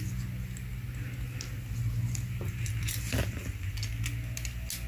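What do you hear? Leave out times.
A few small, sharp clicks and taps as the die-cast metal body and plastic base of a toy car are handled and fitted together.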